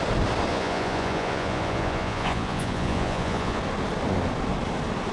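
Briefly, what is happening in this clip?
Steady rushing noise with a few faint knocks.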